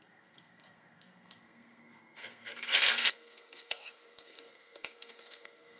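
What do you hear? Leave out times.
Metal tongs clicking and scraping against a ceramic plate as baked apple hand pies are set down and arranged on it.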